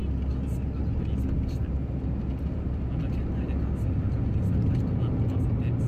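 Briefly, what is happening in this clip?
A car driving along a paved road: a steady low engine drone with road noise.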